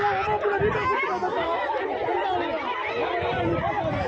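A crowd of people talking and calling out at once, many voices overlapping with no break.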